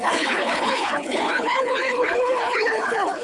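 A group of women talking over one another: steady overlapping chatter of several voices at once.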